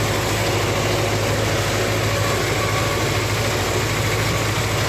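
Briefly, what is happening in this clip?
MTZ-50 tractor's four-cylinder diesel engine running at a steady speed, heard from inside the cab while mowing with a ZTR-165 rotary drum mower. The sound stays even throughout, with no change in engine speed.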